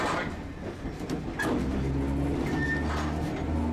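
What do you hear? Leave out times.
Tosaden streetcar running, heard from inside the car: a steady low hum of the traction motors and running gear, with a few sharp clacks of the wheels over rail joints.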